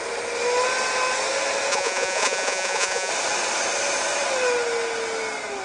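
Four Dr Mad Thrust 70 mm 11-blade electric ducted fans on an RC Convair 880 airliner model running at power with a high whine of several tones. The pitch rises about half a second in, holds, then falls from about four and a half seconds in as the fans spool down.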